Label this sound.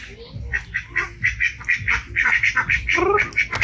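animal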